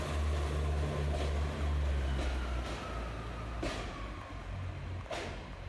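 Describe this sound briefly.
GWR Class 150 diesel multiple unit's underfloor diesel engines pulling the train away.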